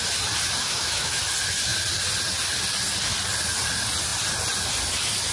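Garden hose spraying water overhead in a steady hiss, the water falling like rain onto the garden plants.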